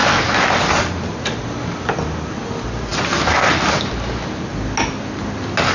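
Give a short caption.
Flour being scooped with a drinking glass and poured into a glass mixing bowl, heard as several short, soft rustling bursts with a couple of light clicks of glass between them.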